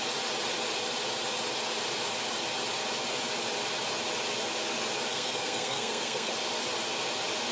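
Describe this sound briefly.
Jet aircraft in flight: engine and rushing air make an even, unchanging noise with a faint steady hum in it.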